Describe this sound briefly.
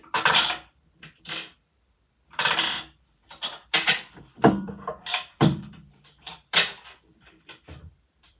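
Coins dropping and clattering through a Lego brick coin mechanism, with scattered clicks and knocks of the plastic parts.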